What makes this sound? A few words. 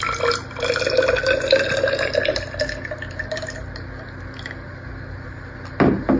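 pouring water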